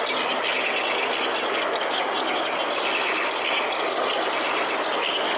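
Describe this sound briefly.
Many small songbirds chirping and twittering in a dawn chorus.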